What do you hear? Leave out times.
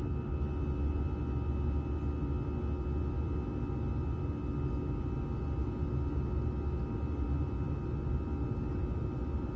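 Airbus A320-216's CFM56 turbofan engines heard from inside the passenger cabin in flight.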